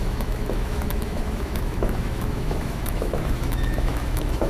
The Loop, Chicago, IL, USA - SAIC
I got into NYU! - SAIC students.